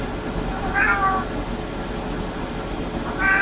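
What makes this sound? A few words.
cat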